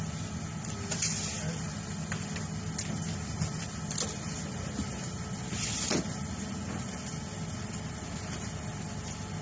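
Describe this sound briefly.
Diesel engine of a Philtranco bus idling steadily as it creeps up to the fuel tank.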